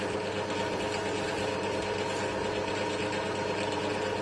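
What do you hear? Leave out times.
Metal lathe running in high range.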